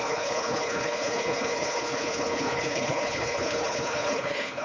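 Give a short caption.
Electric drain-cleaning machine (power auger) motor running steadily to clear a grease clog in a kitchen sink drain line, with a few brief dips in its sound.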